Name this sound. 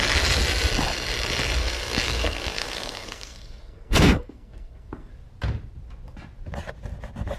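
power tool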